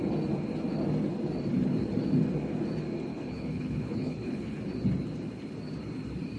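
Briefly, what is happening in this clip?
Long rolling rumble of distant thunder, slowly dying away.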